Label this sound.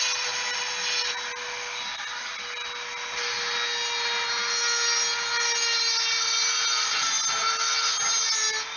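rotary tool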